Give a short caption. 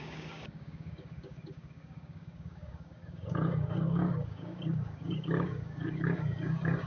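Honda Click 125i's liquid-cooled single-cylinder scooter engine, freshly rebuilt with a new cylinder block, piston and rings, idling steadily.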